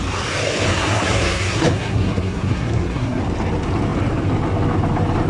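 Concrete transit mixer truck's engine running steadily with a low hum. A rushing noise fills about the first two seconds and ends in a single sharp knock.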